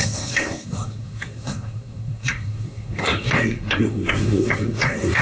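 Chalk writing on a blackboard: a run of short taps and scrapes as the chalk strikes and drags across the board, coming faster and louder from about two and a half seconds in.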